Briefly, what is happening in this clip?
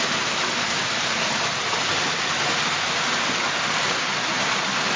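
Märklin H0 model trains running on metal track: a steady, even rushing rattle of wheels and motors.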